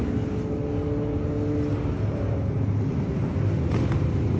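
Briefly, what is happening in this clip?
A column of motorcycles riding past one after another, their engines running loud, rising and falling in pitch as each goes by.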